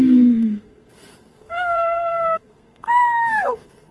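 A person's voice making a low drawn-out monster noise, then three short high squeaky cries, the last two sliding down in pitch.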